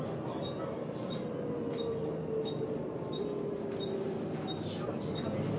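Volvo B7TL double-decker bus heard from inside the lower deck: the diesel engine and driveline running steadily, with a whine that falls in pitch midway as the bus slows. Over it, the turn indicator ticks evenly, about three ticks every two seconds.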